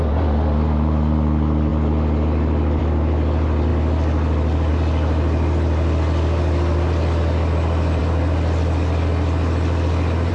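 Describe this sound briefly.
Diesel semi-truck engine running steadily under load.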